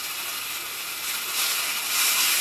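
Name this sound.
frying food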